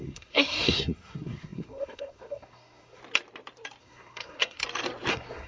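Backyard chickens giving a few soft clucks, among rustling and scattered light clicks, with a louder burst of rustling about half a second in.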